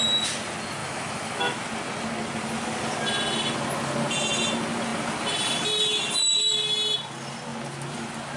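Road traffic passing with a steady engine hum, broken by several short horn toots, the longest about six to seven seconds in.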